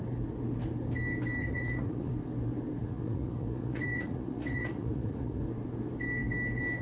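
Microwave oven keypad beeping as the cooking time is entered: short single-pitch beeps in groups, three about a second in, two around four seconds in and three near the end, over a faint steady low hum.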